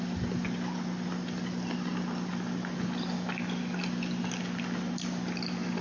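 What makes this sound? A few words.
chewing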